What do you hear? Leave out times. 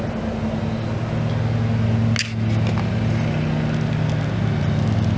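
A diesel locomotive engine running with a steady low hum, broken by a handful of sharp clicks.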